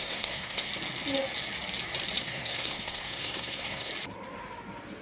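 Eggplant slices shallow-frying in oil in a pan: a soft, steady sizzle with fine crackles that cuts off abruptly about three and a half seconds in.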